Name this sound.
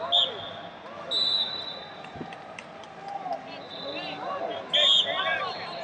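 wrestling shoes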